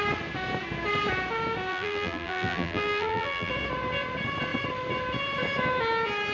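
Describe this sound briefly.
Bus 'basuri' telolet horn, a set of electric air-horn trumpets, playing a tune note by note over the rumble of passing traffic.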